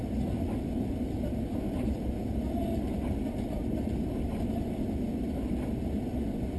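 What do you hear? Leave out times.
Car driving on a snow-covered road, heard from inside the cabin: a steady low rumble of road and engine noise with no change in pace.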